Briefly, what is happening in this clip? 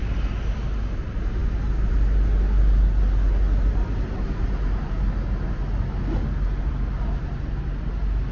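City street traffic: buses and cars running past.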